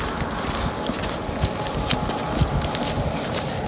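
Soft footsteps of people walking on hexagonal concrete paving tiles, a light tap about two to three times a second over a faint outdoor hush.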